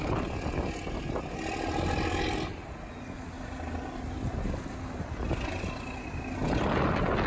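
Squid-fishing boat's engine running as the boat comes alongside, steady tones over a rumble of wind on the microphone, with a louder rush near the end.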